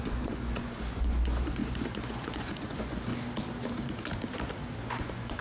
Sound effects > Natural elements and explosions
RAINInt rain from inside house DOI FCS2
rain from inside the house